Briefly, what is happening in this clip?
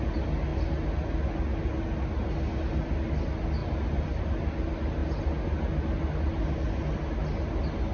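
V/Line N class diesel-electric locomotive's EMD V12 two-stroke diesel idling at a standstill: a steady low rumble with a constant hum.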